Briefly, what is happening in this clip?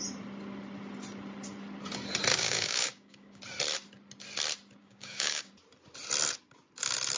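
Cylinder-head bolts on an air compressor pump being tightened with a ratchet wrench.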